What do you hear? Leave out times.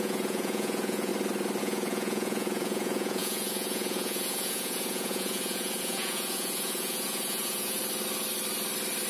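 Homemade belt-driven table circular saw running steadily and ripping planks from squared timber.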